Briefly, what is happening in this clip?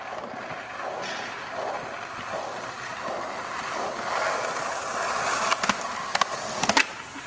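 Skateboard wheels rolling over asphalt, growing louder as the board picks up speed.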